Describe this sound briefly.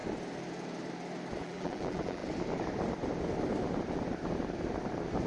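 Rectangular vibro screen running.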